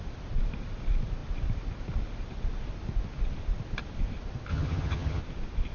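A hiker's footsteps on a dirt forest trail, with trekking poles planting, heard as uneven low thumps. A sharp click about four seconds in, and smaller ones soon after, fit a pole tip striking rock.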